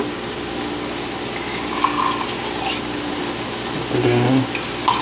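Grated carrots and onions sizzling steadily in a frying pan, with a spatula scraping and tapping as tomato paste is stirred in. There is a sharp clink near the end.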